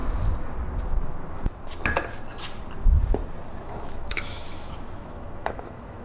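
Scattered metallic clinks and knocks from a loose steel drive shaft carried by hand, its universal joint and yoke rattling. A low steady hum comes in near the end.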